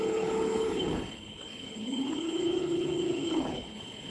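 Electric hydraulic pump of an RC Volvo EC480 excavator model whining, its pitch rising as the stick is worked, holding, then winding back down. It winds down about a second in, spins up and falls again, and starts rising once more near the end.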